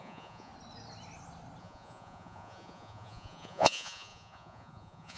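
A driver striking a golf ball off the tee: one sharp crack about three and a half seconds in, against a quiet, steady outdoor background.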